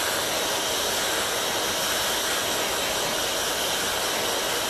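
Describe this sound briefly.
Handheld hair dryer running steadily, its air rushing through long wet hair.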